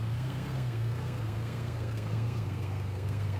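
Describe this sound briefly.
Can-Am Maverick side-by-side's engine running under load as it climbs a small creek waterfall, its pitch holding fairly steady with small rises and dips.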